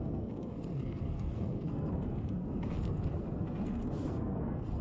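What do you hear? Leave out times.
Wind buffeting the camera microphone over the rumble of mountain bike tyres rolling on a wet gravel trail, with a scatter of small knocks and rattles from the bike over the bumps.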